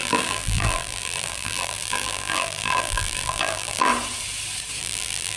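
Spatula stirring and scraping sliced shallots and garlic around a dry nonstick pan, with no oil: irregular taps and scrapes, one sharper knock about three and a half seconds in.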